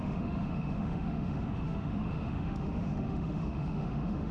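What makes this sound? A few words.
motorcycle engine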